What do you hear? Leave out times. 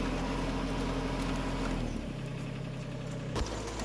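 Farmtrac Atom 26 mini tractor's diesel engine running under load while its rear rotary tiller churns through thick green growth and soil. The tiller's blades clatter steadily, and the engine's pitch sags and climbs back several times.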